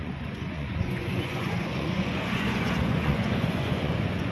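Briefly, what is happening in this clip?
Steady noise of a busy street.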